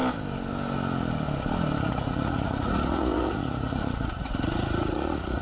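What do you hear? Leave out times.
Husqvarna FC450 dirt bike's single-cylinder four-stroke engine under way, its pitch rising and falling again and again as the throttle is worked on a trail ride. Short clattering knocks from the bike over rough ground come through now and then.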